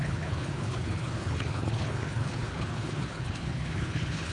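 Steady low rumble of street traffic with an even hiss over it.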